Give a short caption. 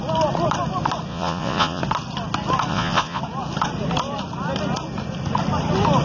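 Frescobol paddles hitting a small ball back and forth in quick, regular knocks.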